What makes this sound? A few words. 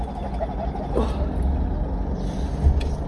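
humming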